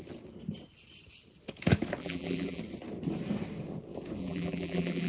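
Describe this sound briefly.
Dry, crunchy reformed powder blocks snapped and crushed by hand, crumbling into loose powder with irregular crackling crunches.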